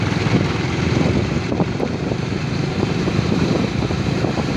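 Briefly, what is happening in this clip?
Motorcycle engine running steadily while riding along a road, with wind buffeting the microphone.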